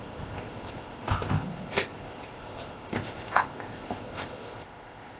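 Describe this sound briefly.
Shih Tzus barking.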